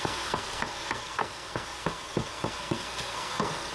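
Ground beef sizzling as it fries in a stainless steel skillet, stirred with a wooden spatula that knocks against the pan about three times a second.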